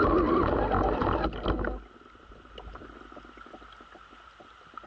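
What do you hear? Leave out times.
Onboard sound of an Axial Wraith RC rock crawler's electric motor and drivetrain whining as it drives through creek water, with water splashing against the truck.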